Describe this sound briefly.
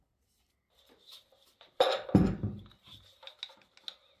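Clicks, rattles and knocks of an angle grinder and its cord, guard and parts being handled on a metal tabletop, with a few louder clunks as tools are set down.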